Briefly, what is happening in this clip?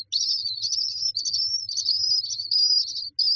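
Common myna nestlings begging for food with rapid, high-pitched chirping that goes on almost without pause.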